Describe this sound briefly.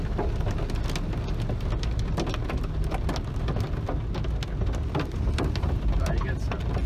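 Hail and heavy rain drumming on a car's roof, hood and windshield from inside the cabin: a dense, continuous patter of sharp ticks over a low steady rumble.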